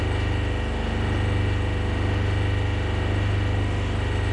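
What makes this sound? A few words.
hydraulic pump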